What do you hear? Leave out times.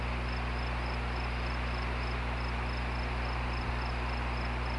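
Steady low electrical hum and hiss from an outdoor nest-camera microphone.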